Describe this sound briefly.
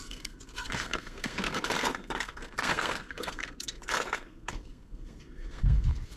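Aluminium foil crinkling and shredded cheese being scattered by hand, a run of short rustles and scrapes.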